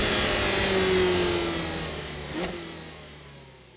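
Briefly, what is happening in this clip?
A car engine accelerating hard through the gears.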